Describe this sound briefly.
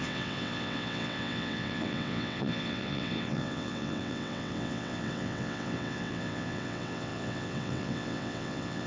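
Steady rush of wind and machinery noise on the deck of a navy ship in heavy seas, with a thin high whine held over it throughout. A few dull thumps break in.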